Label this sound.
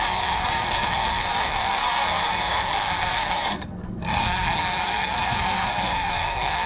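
fishing reel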